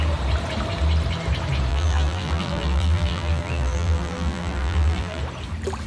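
River water flowing past rocks: a steady rushing wash over a fluttering low rumble.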